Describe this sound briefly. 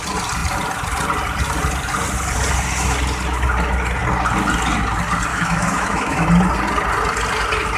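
Massey Ferguson 375 4WD tractor's four-cylinder diesel engine running, rising in revs and loudness several times while working the front loader as it lifts and dumps a bucket of straw chaff.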